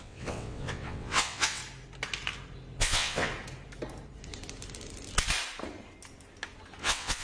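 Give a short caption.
Toy rifle being loaded, cocked and fired: a run of sharp plastic clicks and several loud snapping shots.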